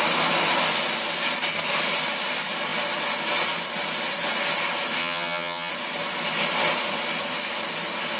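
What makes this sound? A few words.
welding torch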